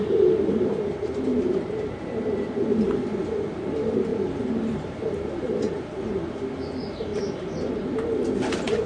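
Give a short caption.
Several domestic pigeons in a loft cooing continuously, their overlapping low coos filling the air, with a few brief high chirps.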